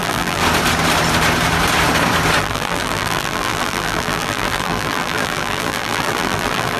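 Rain falling on a tin roof over a screen room, a steady hiss of many small drop hits. The tin roof makes it sound like it's raining harder than it is.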